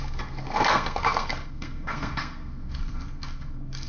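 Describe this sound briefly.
Plastic wrapping and card packs of a Panini Prizm basketball blaster box crinkling and tearing as it is opened, with scattered short rustles and clicks of cardboard and cards.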